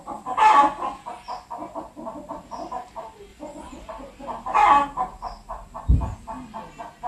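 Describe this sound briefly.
Chicken clucking in quick runs of pulses.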